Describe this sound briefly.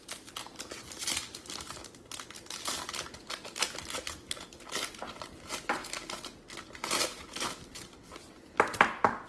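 Plastic wrapper of a 2020-21 NBA Hoops trading card pack being torn open and crinkled by hand: a run of irregular crackles.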